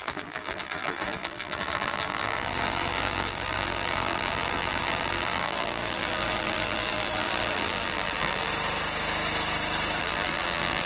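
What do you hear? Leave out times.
A brand-new 10 hp single-cylinder air-cooled diesel, a Yanmar clone, is cranked on its electric starter with the compression release used, on its first ever start.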